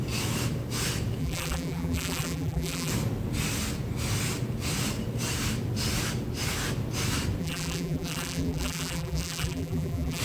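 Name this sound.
hairbrush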